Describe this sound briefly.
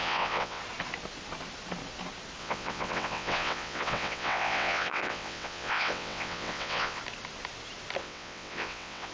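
Cardboard toy box with a clear plastic window being handled and turned over: scattered short clicks and crinkling rustles of the plastic.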